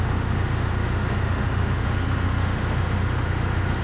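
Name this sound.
engine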